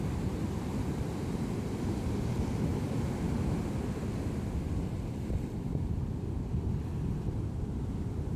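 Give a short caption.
Sea surf washing in and foaming around beach rocks and over sand, a steady rushing wash. Under it runs a heavy low rumble of wind buffeting the microphone.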